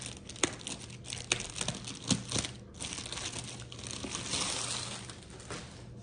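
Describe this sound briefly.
Plastic packaging crinkling and rustling in irregular crackles as a diamond painting canvas is pulled out of it.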